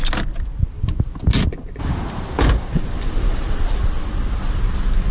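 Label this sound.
car door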